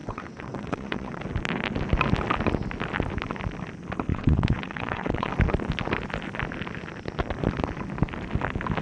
kill van kull staten island
waves hydrophone recording